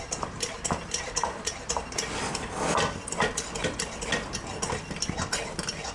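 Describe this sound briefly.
Butterfly 828 kerosene pressure lantern being hand-pumped to keep it lit.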